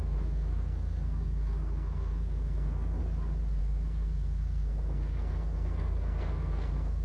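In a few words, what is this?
boat engine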